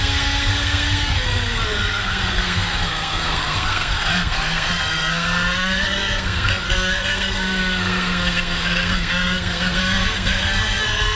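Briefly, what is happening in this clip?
IAME two-stroke kart engine at race pace, heard close up from the kart, its pitch climbing on the straights and dropping back when the driver lifts for the corners, several times over.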